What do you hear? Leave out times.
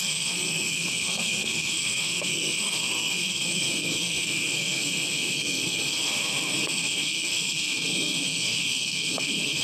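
Steady, unbroken chorus of insects in the woods.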